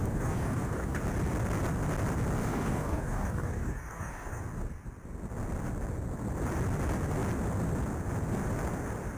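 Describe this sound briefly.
Heavy, uneven wind rush from air blowing over the microphone of head-worn video glasses while cycling, mostly deep in tone.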